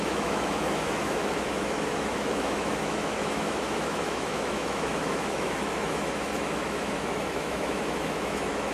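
Steady city street traffic noise, a constant even rush with a low engine hum from vehicles on the road.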